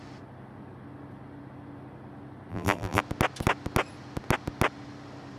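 Cessna 172's piston engine running steadily on final approach, heard from inside the cabin. About three seconds in comes a quick run of about a dozen sharp clicks over two seconds.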